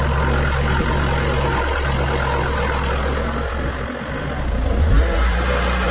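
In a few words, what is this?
utility vehicle engine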